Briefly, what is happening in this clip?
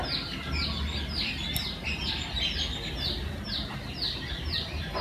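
Small birds chirping in a rapid, unbroken series of short, high, falling chirps.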